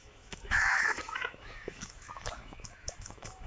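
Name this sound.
crow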